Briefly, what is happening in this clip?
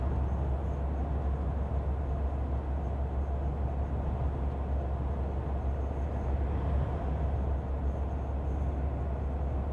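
Steady engine and road noise inside a vehicle's cabin cruising at motorway speed, a constant low rumble with tyre hiss and no change in pace.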